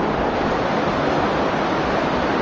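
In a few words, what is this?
river rapids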